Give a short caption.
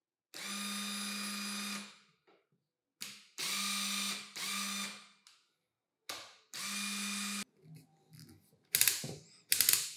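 National EZ6505 cordless impact driver running.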